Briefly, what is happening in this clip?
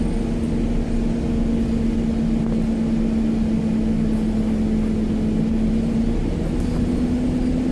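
Interior of an Alexander Dennis Enviro 200 MMC single-deck bus on the move: the diesel engine and driveline drone steadily over road and tyre rumble. The pitch of the drone rises and falls a few times as the bus speeds up and slows.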